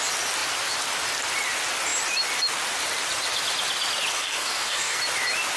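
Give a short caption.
Nature ambience: a steady hiss of rain.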